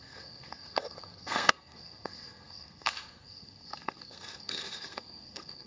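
A steady high buzz of insects, with footsteps and a few short sharp knocks over it, the loudest about one and a half seconds in.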